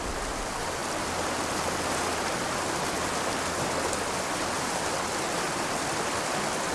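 Swift river current rushing steadily over boulders and riffles close by.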